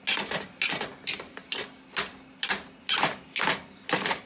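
An old-fashioned wire potato masher pounding boiled potatoes in a metal pot, its wire clacking against the pot in a steady rhythm of about two strokes a second.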